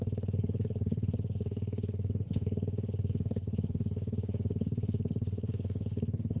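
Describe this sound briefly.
Kawasaki KLX150 dirt bike's single-cylinder four-stroke engine idling steadily, close to the microphone.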